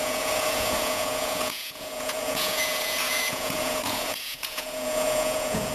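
Automatic box-labelling line with a Domino M200 print-and-apply labeller running: a steady conveyor and machine hum, with sharp clicks and knocks as the labeller's applicator works on passing boxes. A short high whine comes about two and a half seconds in.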